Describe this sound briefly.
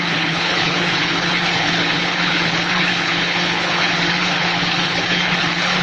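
Daytron countertop blender running at speed, blending chopped onion and sweet pepper into a paste.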